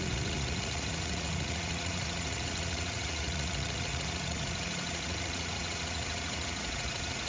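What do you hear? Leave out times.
BMW X3 F25 engine idling steadily, heard up close in the engine bay, with a steady whine above the low running.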